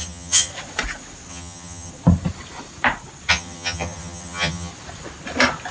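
Irregular metallic clicks and clinks of a hand wrench on the wheel hub fasteners of a 1953 Gravely Model L walk-behind tractor, as the wheel is being taken off. There is a dull knock about two seconds in.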